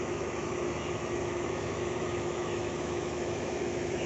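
Steady hum inside a stationary passenger train coach, from its air conditioning and onboard power equipment, with one constant mid-pitched tone.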